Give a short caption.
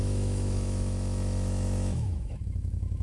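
Quad (ATV) engine under way, revving up and dropping back in several long swells as it is ridden through snow.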